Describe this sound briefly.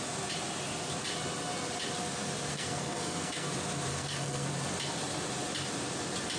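Reverse-osmosis water purification plant running: a steady hiss and hum.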